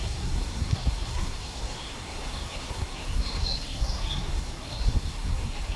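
Uneven low rumbling on the microphone from wind and the body-worn camera moving, with a few faint, short bird chirps in the middle.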